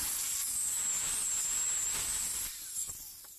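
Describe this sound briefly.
Handheld electric circular saw running and cutting through a teak beam, a loud high whine whose pitch wavers under load.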